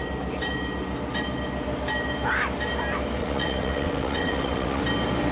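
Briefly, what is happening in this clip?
Stone Mountain diesel locomotive 6143 approaching and passing close by, with a steady, evenly repeating ringing, like a locomotive bell, running throughout.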